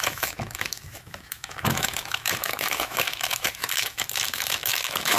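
Foil Yu-Gi-Oh! booster-pack wrappers crinkling and tearing as packs are ripped open by hand. The crackling thins out for a moment about half a second in, then picks up again and grows busier.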